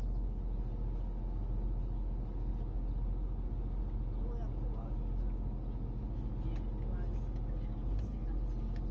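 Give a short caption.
Sea-Doo Switch jet-drive pontoon boat's three-cylinder Rotax engine running steadily at low speed.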